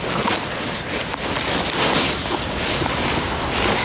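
Crunchy biting and chewing of a fresh, crisp jujube, with a few sharp cracks in the first second and a half.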